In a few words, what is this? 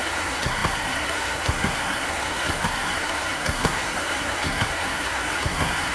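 ticking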